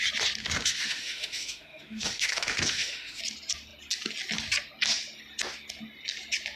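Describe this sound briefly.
Thin pages of a thick Compact Bible Dictionary being leafed through: a run of crisp paper rustles and flicks in uneven spurts as the pages are turned.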